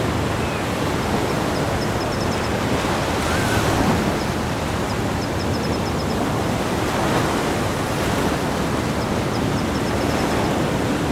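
Ocean surf washing on a beach, a steady rush that swells about three and a half seconds in, with faint high chirps in short runs and a low steady hum coming in near the end.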